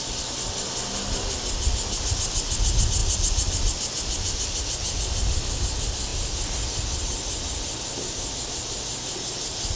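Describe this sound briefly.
A steady, high-pitched insect chorus with a fast pulsing texture.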